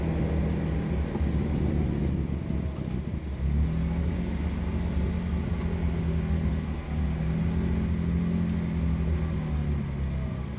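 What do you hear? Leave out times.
Off-road vehicle's engine running, its pitch rising and falling again and again as it revs up and eases off, over a heavy low rumble.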